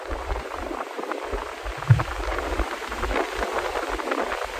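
Wind buffeting and crackling on the microphone, mixed with road noise in a moving car, with gusty rumbles coming and going and a brief louder thump about two seconds in. No clear engine note comes through.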